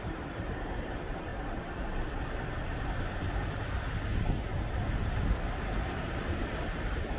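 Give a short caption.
Street traffic and bus engines running.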